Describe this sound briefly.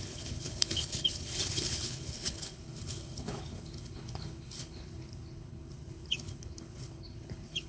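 Young chicks in a brooder giving short, faint high peeps every so often, with soft rustling and scratching in wood shavings. A steady low hum runs underneath.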